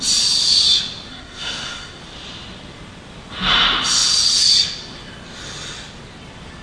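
A man's heavy breathing under a 225 lb barbell during back squats. Two loud breaths come about three and a half seconds apart, one with each rep, and each is followed by a softer breath.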